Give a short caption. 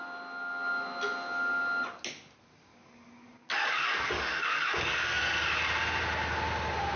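A 2014 Victory Cross Country Tour's Freedom 106 V-twin engine is started in neutral after a brief electrical tone.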